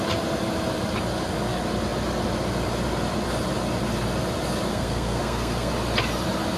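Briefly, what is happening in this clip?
JCB 3DX backhoe loader's diesel engine running while the rear backhoe digs.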